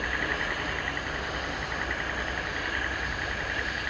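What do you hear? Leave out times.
Diesel railcar engine running at a distance as a low rumble that slowly fades, under a steady high trill of insects.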